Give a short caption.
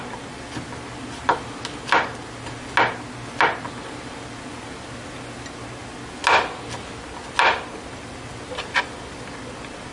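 Kitchen knife chopping dried shiitake mushrooms on a cutting board: about ten sharp knocks of the blade on the board at uneven intervals.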